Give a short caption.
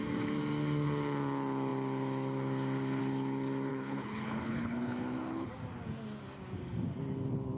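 Peugeot 106 XSi's four-cylinder petrol engine revving hard under acceleration, its note rising and falling with throttle and gear changes.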